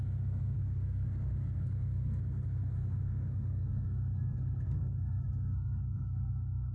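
A Mooney's piston engine and propeller running at low power, heard inside the cabin as a steady low drone during the landing rollout. The higher rushing noise fades over the second half as the plane slows.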